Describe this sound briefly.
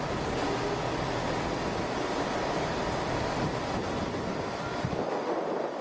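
Freight train's hopper wagons rolling past on the rails with a steady rumble and rattle of wheels and running gear.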